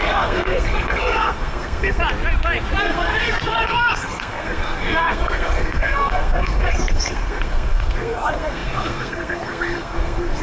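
Indistinct voices calling and shouting, several at once and none close enough to make out words, over an uneven low rumble.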